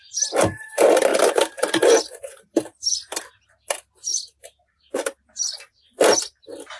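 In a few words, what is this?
scraping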